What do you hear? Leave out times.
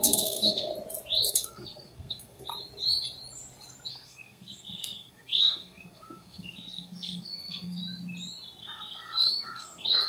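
Small songbirds chirping faintly, many short high chirps in quick, irregular succession.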